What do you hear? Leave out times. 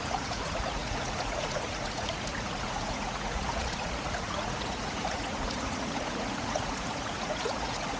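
Steady rushing and babbling of a running stream, unchanging throughout.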